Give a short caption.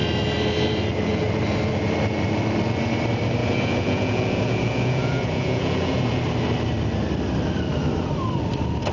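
Yamaha FJR1300 inline-four motorcycle engine under way at speed.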